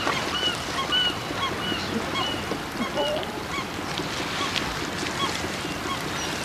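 Gulls calling in short, repeated cries, over a steady wash of wind and water.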